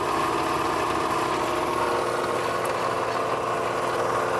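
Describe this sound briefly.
Milling machine spindle running steadily with an edge finder in it: a constant motor hum whose tones shift a few times.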